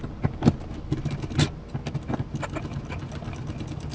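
Hex driver working a small screw on an RC crawler's front steering knuckle, with faint scattered clicks and ticks of the tool and small metal parts being handled, a few sharper ticks in the first second and a half.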